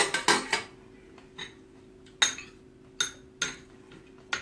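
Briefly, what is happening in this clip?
Metal spoon and chopsticks clinking against a stainless steel soup bowl while eating.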